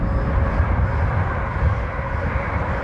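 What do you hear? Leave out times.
London Northwestern Railway Class 350 Desiro electric multiple unit passing close alongside the platform.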